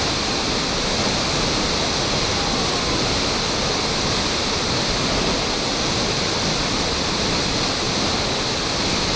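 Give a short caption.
Steady rushing of a tall waterfall falling into its plunge pool, an even wash of water noise with no breaks.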